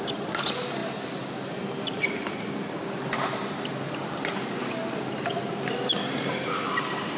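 Badminton rally in a large hall: a series of sharp pocks as rackets strike the shuttlecock, about five over several seconds, with short high squeaks of sports shoes on the court floor.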